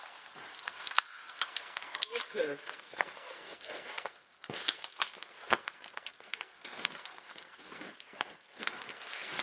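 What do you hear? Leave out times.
Dry twigs and dead branches snapping and crackling with irregular sharp cracks, over the rustle of brush being pushed through and steps in snow.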